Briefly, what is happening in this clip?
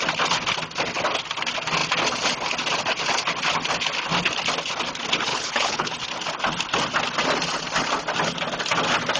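Hailstorm: hailstones clattering down in a dense, continuous patter of hard impacts, heavy and unbroken throughout.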